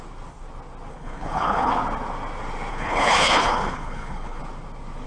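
Car on the move with steady road and engine noise, and two swelling whooshes, the louder one about three and a half seconds in.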